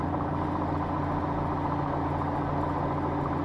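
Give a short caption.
Light single-engine propeller aircraft's piston engine idling steadily while taxiing, heard from the cockpit as an even drone.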